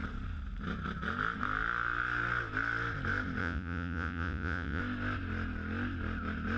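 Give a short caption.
Can-Am ATV engine revving hard under load, the revs rising and falling as it churns through deep mud.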